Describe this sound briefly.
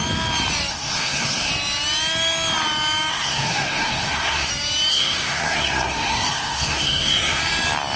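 Radio-controlled aerobatic helicopter's nitro (glow) engine and rotor running hard, the pitch swinging up and down continuously as the model manoeuvres and passes by.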